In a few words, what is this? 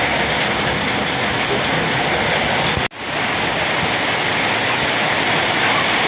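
rain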